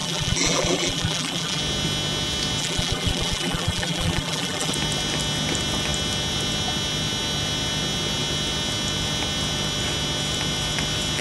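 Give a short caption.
Steady electrical hum, with a band of thin high steady tones above it.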